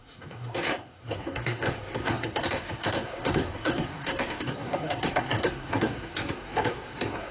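Hand-cranked pigeon box window winder being operated, its gear mechanism giving a run of quick, uneven mechanical clicks, several a second, with two sharper clicks near the start.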